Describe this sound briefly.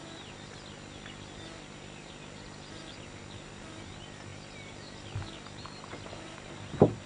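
Firecracker ignitions in the open.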